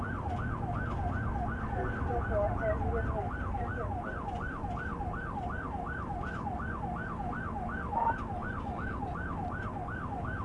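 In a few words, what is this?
police siren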